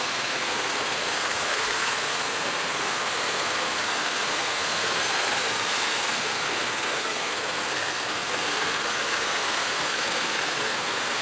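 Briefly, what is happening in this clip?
Steady rush of breaking surf and churning seawater, with the engines of motorised wooden fishing boats running underneath.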